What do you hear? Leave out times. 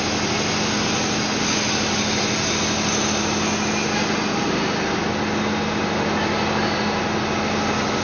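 Steel plate rolling machine running as it bends a thick steel plate into a cylinder: a steady mechanical hum with a constant low drone.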